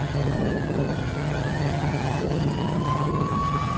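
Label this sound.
car engine, siren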